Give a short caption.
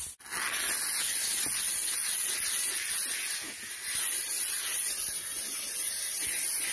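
McCulloch 1385 steam cleaner's nozzle hissing steam onto a truck's floor, with a towel rubbing in the first part.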